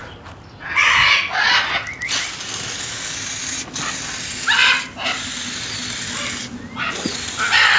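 Aerosol can of oven cleaner spraying onto a cast-iron stove plate: a long hiss that starts about a second in and is broken by several short pauses, with louder bursts about a second in, around five seconds and near the end.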